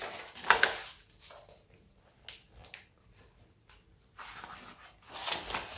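Paper pages of a large picture book being turned: a loud rustle in the first second and another near the end, with faint page-handling sounds between.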